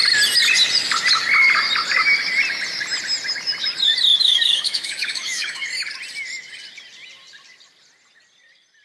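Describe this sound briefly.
Birdsong.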